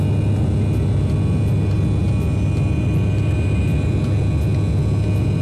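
Airliner cabin noise in the climb just after takeoff: a steady, loud, low roar of the engines and airflow heard from inside the cabin.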